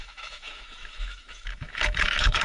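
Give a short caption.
Rumbling, scraping noise from a camera being jostled and tumbled about.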